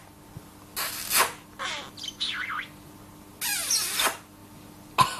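Budgerigar chattering close up in about five short bursts of scratchy, warbling sounds with quick pitch wiggles and slides, separated by brief pauses.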